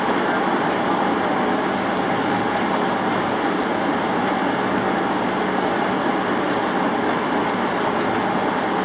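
Steady cabin noise inside a Boeing 737-900 on final approach: a constant rush of engine and airflow noise with a steady low hum running underneath.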